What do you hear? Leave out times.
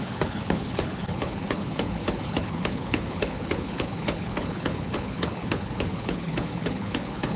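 Automatic flatbread production line running.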